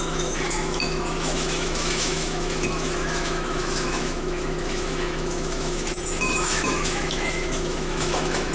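A metal fork clinks and scrapes against a ceramic bowl of spaghetti and meatballs in scattered light taps, with a cluster of sharper clinks about five and a half to six and a half seconds in, over a steady low hum.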